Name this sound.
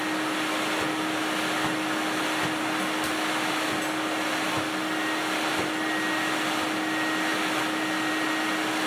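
vacuum cleaner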